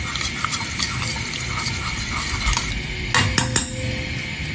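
A metal spoon stirring liquid in a stainless steel saucepan, scraping lightly against the pan. About three and a half seconds in, the spoon knocks sharply against the pan three times in quick succession, ringing briefly.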